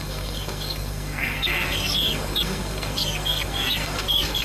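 Small chickens peeping faintly, a string of short falling chirps at irregular intervals, over a faint steady low hum.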